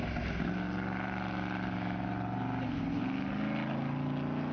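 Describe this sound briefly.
Cobra's 427 cubic-inch V8 at racing speed, its engine note falling and climbing again several times as the car works through a run of corners.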